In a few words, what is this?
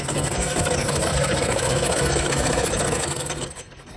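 sewing machine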